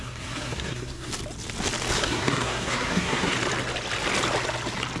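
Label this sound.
waves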